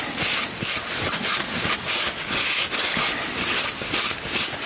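Paper towel scrubbing dried salt grains off a freshly painted metal lamp canopy, in quick scratchy strokes about three a second, with one sharp click near the end. This is the salt-removal step of a faux-rust paint trick, knocking off the salt so the red primer shows through the black top coat.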